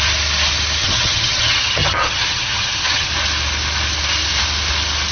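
Diced chicken, cabbage and green capsicum sizzling in a nonstick wok while being stirred with a plastic spatula, a steady hiss. One sharper scrape of the spatula against the pan about two seconds in.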